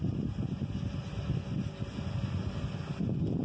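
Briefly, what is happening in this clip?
A steady low engine hum with wind on the microphone.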